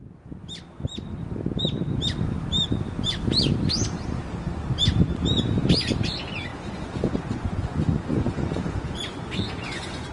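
Small birds chirping: a dozen or so short, sharp chirps, roughly one or two a second and a few in quick pairs, over a low, uneven rumble.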